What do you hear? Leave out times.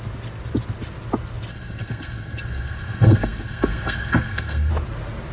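Silicone spatula stirring thick, cheesy pumpkin risotto in a stainless steel pot, with several sharp knocks of the utensil against the pot.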